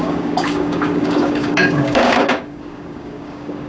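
Glass beer bottle emptied into a kitchen sink: beer splashing into the basin, with a few short clinks of the bottle and a louder clatter about two seconds in, then quieter.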